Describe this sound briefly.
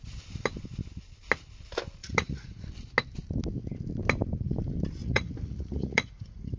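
Hand mixing in a metal bowl.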